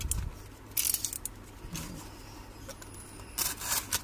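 Utility knife slicing through packing tape and corrugated cardboard, in short scraping bursts, with the package being handled.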